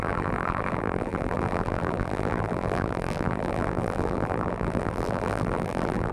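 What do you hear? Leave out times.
Express passenger train running along the track: a steady, loud running rumble, with wind buffeting the microphone.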